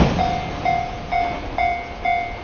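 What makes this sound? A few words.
crossing bell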